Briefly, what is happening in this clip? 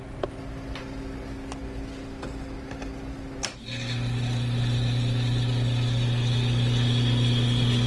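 AMEGA M-3 16mm synchronous recorder's transport switched on and off.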